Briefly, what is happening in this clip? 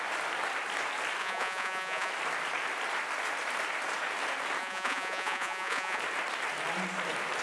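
An audience applauding steadily and at length, a dense, even clapping that does not let up.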